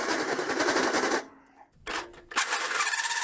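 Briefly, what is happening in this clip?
Cordless drill driving a hole saw through the steel wall of a fire ring, a loud harsh grinding chatter as the teeth bite into the metal. It comes in runs.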